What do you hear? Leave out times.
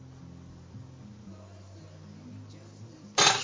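Metal cutlery and kitchen utensils clattering and rattling in a plastic cutlery tray as a kitchen drawer is handled and sorted. The clatter comes in several bursts.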